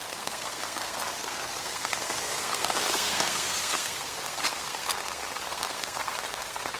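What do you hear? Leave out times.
Steady rain falling on a wet street and pavement.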